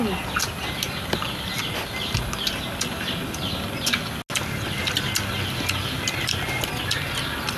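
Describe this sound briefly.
Birds chirping and chickens calling now and then, with frequent small clicks from chopsticks and eating.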